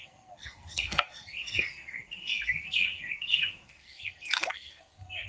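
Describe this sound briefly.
Small birds chirping repeatedly in quick short calls.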